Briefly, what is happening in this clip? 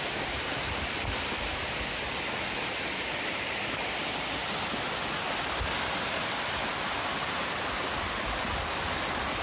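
Steady rushing hiss of a waterfall, falling water spread evenly across all pitches.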